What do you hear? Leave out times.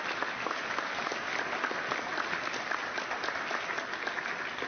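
Audience applauding steadily: many hands clapping at once.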